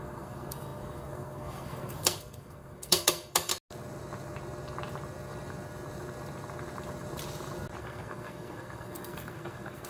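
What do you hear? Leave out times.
Steady hum of an induction cooktop under a stainless-steel stockpot of soup on the boil, broken several times by short bursts of clatter as vegetables and mushrooms are tipped into the pot.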